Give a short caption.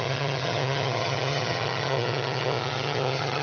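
Ford 8730 tractor's diesel engine running at full load, dragging a tractor-pull sled.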